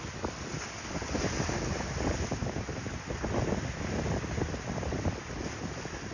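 Wind buffeting the microphone over a continuous wash of waves and surf, with no distinct engine tone.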